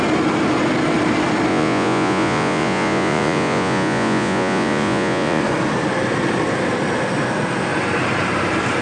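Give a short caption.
Truck cab noise while driving: the diesel engine running with the cab rattling.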